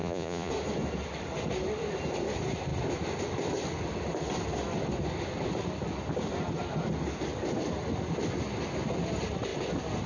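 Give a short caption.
Passenger train running along the track, heard from on board a coach: a steady loud rumble of wheels and rails with many quick clicks running through it.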